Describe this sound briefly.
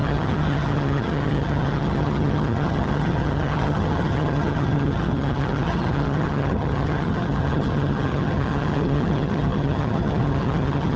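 Motorcycle on the move at road speed: a steady, unbroken mix of engine, tyre and wind noise.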